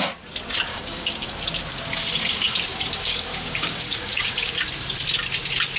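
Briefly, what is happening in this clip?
Stinky tofu deep-frying in a wok of hot oil: a continuous crackling sizzle.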